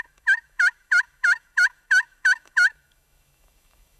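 Turkey call worked by a hunter: a run of about nine loud, evenly spaced hen yelps, roughly three a second, that stops about three seconds in.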